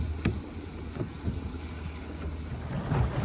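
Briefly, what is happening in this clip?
Wind rumbling on the microphone.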